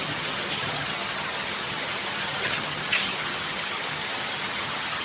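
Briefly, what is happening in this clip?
Steady hiss of rain, with a few sharp clicks scattered through it.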